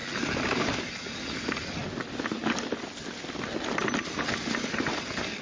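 Mountain bike riding down a rooty dirt trail: tyres rolling over dirt and roots, with frequent short rattling clicks and knocks from the bike.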